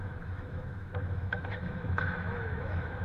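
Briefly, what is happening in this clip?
Ice-rink sounds during pickup hockey.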